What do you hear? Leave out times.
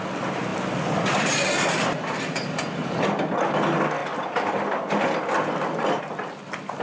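Tracked excavator digging its bucket into a barge load of riprap stone: rocks clattering, scraping and grinding against each other and the steel barge in an irregular run of knocks, over a steady low engine hum.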